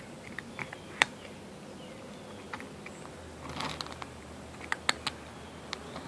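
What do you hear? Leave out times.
Cat eating dry kibble from a metal bowl: irregular crunches and sharp clicks.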